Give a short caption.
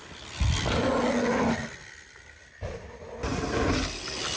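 Mountain bikes riding a dirt trail and wooden boardwalk: rumbling tyre and wind noise that swells and drops in loud bursts, across a few short clips that cut in and out abruptly.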